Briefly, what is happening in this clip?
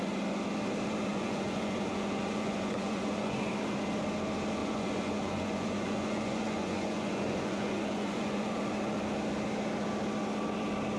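Log loader's diesel engine running steadily at high revs, driving the hydraulic saw through a cut.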